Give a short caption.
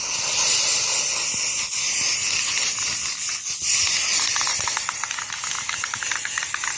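Aerosol spray-paint can hissing as white paint is sprayed onto a metal PC case side panel in long passes.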